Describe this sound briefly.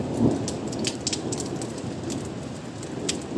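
Thunderstorm: rain falling.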